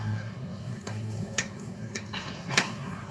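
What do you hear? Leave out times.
Knife blade tapping and clicking against the bottom of a glass baking dish while cutting soft carrot barfi into squares.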